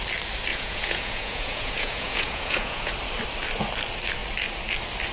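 Sliced onions, bell peppers, mushrooms and water chestnuts sizzling in oil on a hot Blackstone flat-top griddle, a steady hiss with frequent short crackles.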